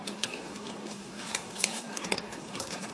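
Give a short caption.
Close-up eating: chewing with wet mouth smacks and lip clicks as rice and chicken are eaten by hand, with irregular sharp clicks scattered throughout. A low steady hum runs underneath.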